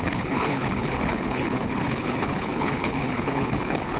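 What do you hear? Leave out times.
Turbine-powered unlimited hydroplane running at racing speed, heard from inside the cockpit: a loud, steady din of the Lycoming T55 turbine mixed with rushing wind and water.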